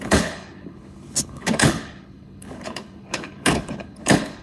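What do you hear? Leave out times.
Irregular small clicks, taps and plastic rustles as little tied plastic trash bags are picked up and set down on a wooden floor beside a toy garbage truck, in two busy spells with quiet between.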